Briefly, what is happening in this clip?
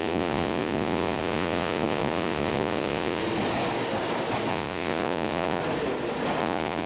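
Meitetsu 2200 series electric train pulling out along the platform and running past, a steady loud rumble of the cars with clattering wheels.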